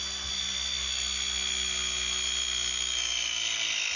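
Novopress battery press tool running a full press cycle, its electric motor and hydraulic pump whining steadily as the jaws crimp a 22 mm press fitting onto copper pipe. The whine starts suddenly and its pitch sags slightly near the end as the press completes.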